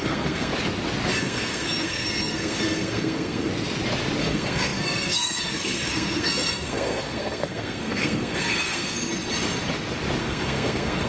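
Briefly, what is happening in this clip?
Freight train passing.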